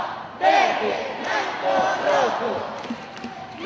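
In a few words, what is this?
cheer squad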